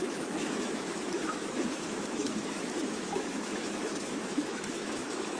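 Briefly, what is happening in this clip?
A steady, unchanging hiss of rushing water, like heavy rain or a stream.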